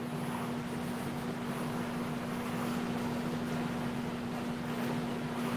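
Steady mechanical hum with one constant low tone over an even hiss, like a fan or air-conditioning unit running.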